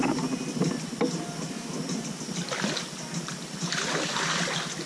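Kayak paddling: water splashing and dripping off the paddle, with a few short, sharp knocks, about a second in and near three seconds.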